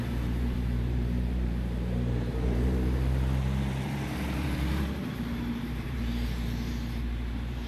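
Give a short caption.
Diesel railcar train running along the platform, its engine a heavy deep rumble.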